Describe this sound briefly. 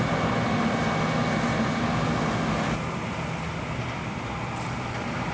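Fendt combine harvester running as it harvests rapeseed.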